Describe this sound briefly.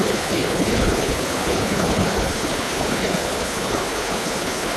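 Small waterfall spilling over sandstone into a pool: a steady rush of falling water.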